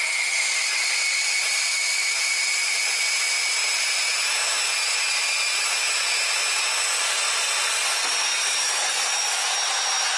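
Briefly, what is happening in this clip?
A few handling knocks.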